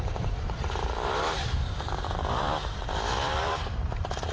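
Quad (ATV) engine revving hard as it climbs a steep sand hill, its pitch rising and falling in three swells, over a steady low rumble.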